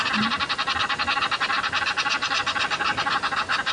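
Frogs calling at a dam: a rapid, even pulsed chorus of about a dozen pulses a second, going on without a break.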